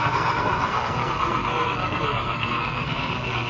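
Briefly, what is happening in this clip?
HO scale model freight train running past close by.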